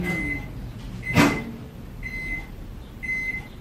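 Microwave oven finishing its cooking time: its running hum winds down right at the start, then the end-of-cycle beeper sounds four short beeps about a second apart, with a sharp click between the first beeps.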